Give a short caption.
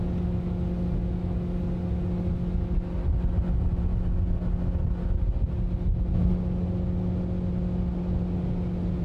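Mercury jet outboard on a jet boat running steadily under way, with an even, unchanging engine pitch.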